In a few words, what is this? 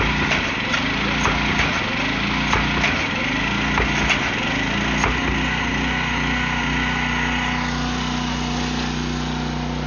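drilling rig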